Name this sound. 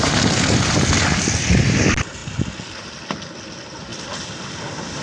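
motor vehicle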